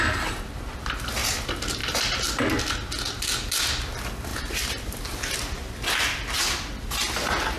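Hands working at the neck of a fiberglass water softener resin tank: irregular scraping and rustling handling noises, with one sharp click about four seconds in.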